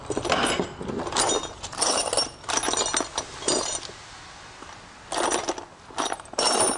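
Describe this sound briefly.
Loose steel bolts and hand tools clinking and rattling against each other and the engine's metal parts in irregular bursts, with quieter gaps between.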